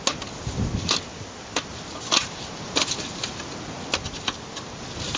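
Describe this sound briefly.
Folding camp chair being unpacked and set up: its nylon carry bag rustling and its metal frame clicking, knocking and scraping in a long run of irregular handling noises.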